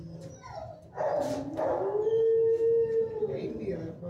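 A dog howling: one long, steady call of about two seconds that rises at the start and falls away at the end. It follows a short, sharp bark-like sound about a second in.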